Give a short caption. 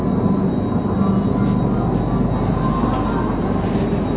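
Stationary CSR electric multiple-unit train of the Sarmiento line heard from inside the carriage: a steady hum of its running ventilation and onboard equipment with a thin, constant high whine.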